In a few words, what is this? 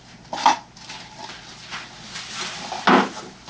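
fabric rubbing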